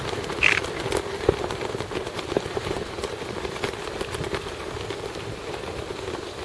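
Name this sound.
ambience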